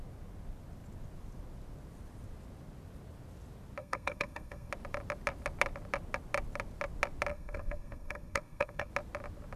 geesow: salveymühle - the city, the country & me: fence
stormy evening, fence rattling in the wind
the city, the country & me: january 3, 2014
Gartz, Germany, 3 January 2014